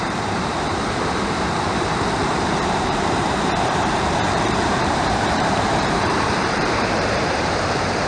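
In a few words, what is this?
creek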